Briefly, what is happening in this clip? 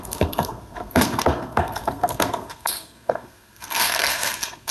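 Eating sounds: a clear plastic fork clicking and scraping in a foam takeout box as French fries are speared and dipped in ketchup and ranch, with chewing.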